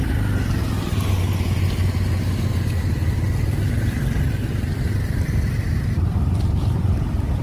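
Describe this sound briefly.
Steady low rumble of vehicle noise, with faint wavering higher tones over it now and then.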